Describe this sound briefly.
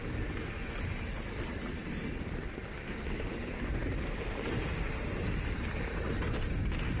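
A YT Jeffsy full-suspension mountain bike ridden over a dirt and rock trail: a steady rolling rumble from the knobby tyres, broken by frequent short clatters and knocks as the bike rattles over rough ground.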